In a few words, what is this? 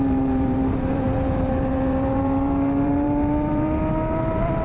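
motorcycle exhaust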